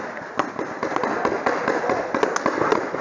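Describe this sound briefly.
Paintball markers firing.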